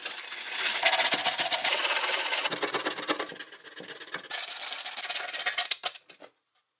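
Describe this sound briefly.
Sanding by hand: scattered handling clicks and taps.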